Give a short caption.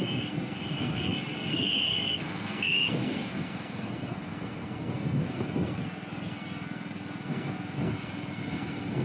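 A Hero HF Deluxe motorcycle runs steadily at road speed, with road noise, riding close behind a JCB backhoe loader's engine.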